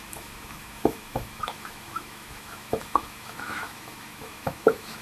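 A felt-tip marker writing on a whiteboard: short, irregular squeaks and taps as the letters of a word are drawn.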